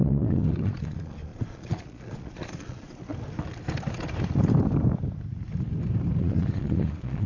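Wind rushing over a helmet-mounted camera's microphone as a mountain bike descends a rocky trail at speed, with the bike's frame and chain rattling and clattering over stones. The wind rush eases for a few seconds after about half a second in, letting a quick run of sharp knocks come through, then builds again.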